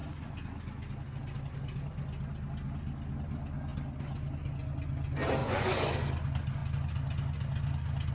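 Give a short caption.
The engine of a 1950 Chevrolet idling steadily.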